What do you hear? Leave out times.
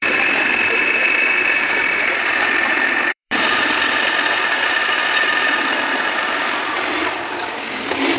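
Metal lathe running with a cutting tool facing and turning a metal flange held in a four-jaw chuck.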